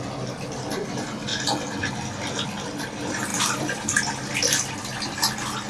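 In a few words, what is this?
water drip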